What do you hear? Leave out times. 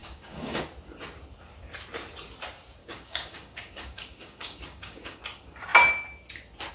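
Eating at a table: chewing, with small clicks of chopsticks against ceramic bowls and dishes.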